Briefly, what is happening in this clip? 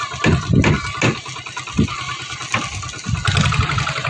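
A few sharp knocks.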